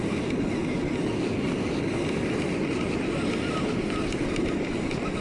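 Steady rushing of wind and sea water around a fishing kayak on the open ocean, with a few faint ticks near the end.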